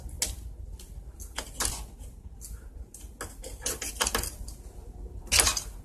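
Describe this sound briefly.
A metal screwdriver clicking and scraping against the fuel-line fittings of a Stihl BG 65 blower's Zama carburetor as the fuel lines are pried off.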